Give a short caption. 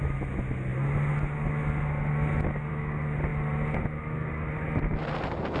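A center-console motorboat's engine running under way, its pitch rising and falling as the boat rides the chop, with water rushing past the hull.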